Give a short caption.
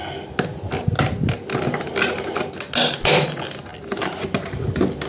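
Scissors snipping through a rigid clear plastic clamshell package: a run of irregular crunchy clicks and snaps.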